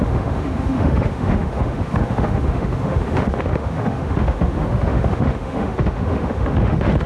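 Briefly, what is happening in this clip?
Speedboat with outboard motors running fast: a steady engine drone under the rushing hiss of the churned wake, with heavy, irregular wind buffeting on the microphone.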